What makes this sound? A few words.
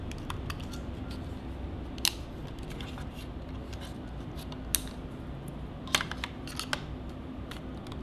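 plastic device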